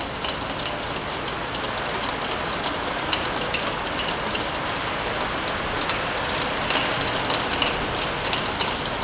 Vila de Gràcia, Barcelona, Spain - Rain 02
Rain recorded from window.
2 September 2015, ~10:00